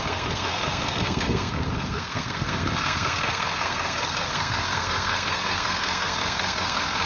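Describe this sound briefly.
Ford 7.3L Power Stroke turbo-diesel V8 idling steadily.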